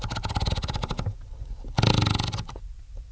Sound effects > Vehicles
Ford 115 T350 - AC heat knob (rotating clicks)
SM57, Mono, 2003, 2025, Ford-Transit, Old, Tascam, Van, Ford, Single-mic-mono, 115, Vehicle, T350, August